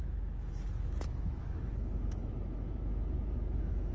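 Car driving along slowly, a steady low rumble of engine and tyres, with a single sharp click about a second in.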